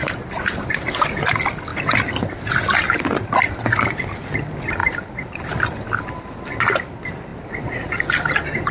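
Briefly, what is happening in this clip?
Shallow, muddy pond water sloshing, trickling and dripping, with many irregular small splashes.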